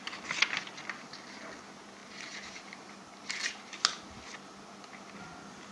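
Sheets of craft paper rustling and crinkling as hands handle them and lay one flat on a tabletop. There are two short spells of crackling, in the first second and again near four seconds, with a sharp tick just after four seconds.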